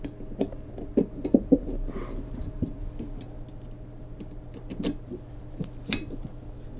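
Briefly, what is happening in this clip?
Stainless steel rods and pipe joints of a folding fire-stand frame clinking and tapping together as it is assembled by hand: a dozen or so scattered, sharp metallic clicks.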